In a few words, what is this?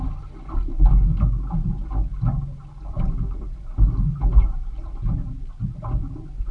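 boat hull water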